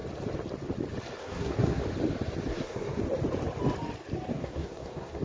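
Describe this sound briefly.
Wind buffeting the microphone over small waves lapping at the shore, an uneven rushing sound.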